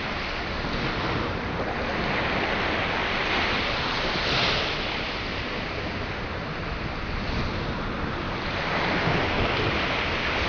Soundscapes > Nature
Calm Sea Waves4 - Japan - Binaural
Recorded waves on a beach in a small quiet town in Japan. Recorded with: Zoom H5 Soundman OKM2 Classic
Beach, Binaural, Field-recording, Japan, Sea, water, Waves